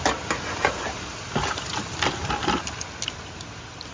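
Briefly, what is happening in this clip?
Fish in a cream sauce cooking in a steel skillet over campfire coals while the pan is tossed: a steady hiss with scattered sharp clicks and crackles.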